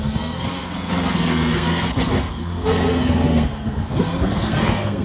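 Off-road 4x4 jeep engine revving hard under load as it climbs a steep dirt hill. The revs rise, hold high, dip briefly about three and a half seconds in, then pick up again.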